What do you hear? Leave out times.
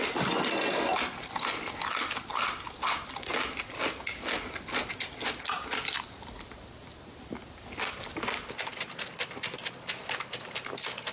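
A raw jalapeño pepper being bitten into and chewed.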